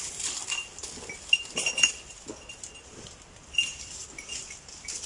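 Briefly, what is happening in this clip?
A small bell on a hunting dog's collar tinkling faintly and irregularly as a Braque du Bourbonnais works slowly through the undergrowth.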